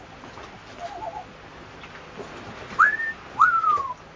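African grey parrot calling: two short low warbling sounds near the start, then two loud whistles about three seconds in, the first rising and holding its pitch, the second rising and then sliding down.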